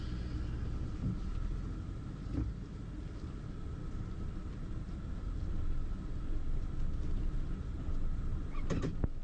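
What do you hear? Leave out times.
Steady low road and engine rumble inside a moving car's cabin, with a few scattered clicks and knocks.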